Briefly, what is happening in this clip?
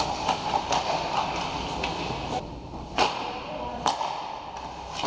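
Ice hockey play: skates scraping the ice and sticks clacking.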